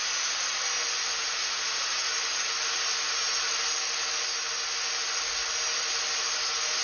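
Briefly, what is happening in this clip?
Handheld grinder cutting through a motorcycle drive chain.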